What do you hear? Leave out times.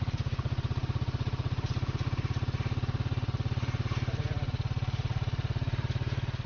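Small motorcycle engine running steadily while riding along a rough dirt road.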